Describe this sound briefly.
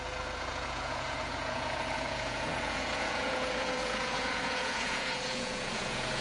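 Air ambulance helicopter running.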